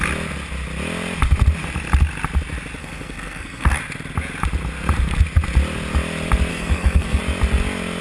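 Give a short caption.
Motocross bike engine heard from the rider's helmet, revving up and down as it is ridden around a dirt track, with frequent sharp knocks and clatter from the bumps.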